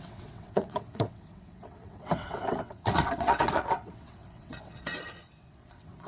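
Handling of a fuel pump assembly's metal locking ring on a plastic fuel tank: scattered clicks and knocks, two stretches of scraping and rubbing, and a louder hissing scrape about five seconds in as the ring and pump flange are worked loose.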